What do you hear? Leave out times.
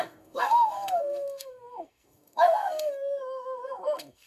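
A puppy whining and yelping.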